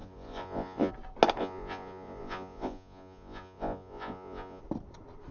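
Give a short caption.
Irregular light metallic clicks and clinks of hands and tools working at a motorcycle's clip-on handlebar and switch housing, while it is being taken off.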